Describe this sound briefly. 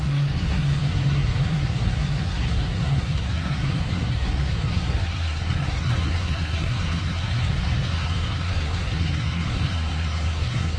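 Freshly rebuilt Cadillac CTS-V LS-family small-block V8 running at a steady idle, with an even, unbroken low engine note.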